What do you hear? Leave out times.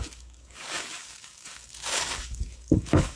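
Hand carving tool cutting into a wooden printing block: irregular runs of short scraping strokes as the blade digs through the wood.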